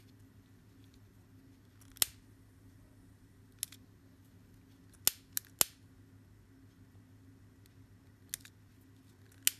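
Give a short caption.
Scissors snipping macrame cord: about ten short sharp snips at irregular intervals, some in quick runs of two or three, typical of trimming the cord ends while finishing a bracelet.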